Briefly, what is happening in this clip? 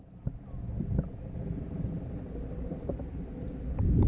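Muffled underwater noise from a GoPro held beneath a swimming pool's surface.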